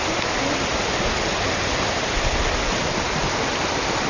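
Steady rushing of river water at Lewis Falls.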